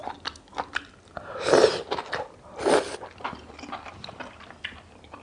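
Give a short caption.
Close-up chewing of octopus and noodles: many small wet crunches and mouth clicks.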